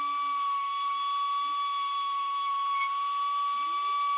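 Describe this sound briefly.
A few sharp clicks.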